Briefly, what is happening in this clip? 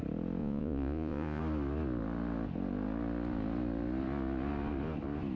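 Enduro dirt bike engine revving hard and easing off over and over.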